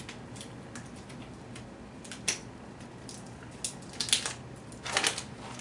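Light plastic clicks and crinkles of a small plastic shim being fitted by hand onto a lock's Velcro-backed catch cup, a few scattered snaps with louder ones about two, four and four and a half seconds in.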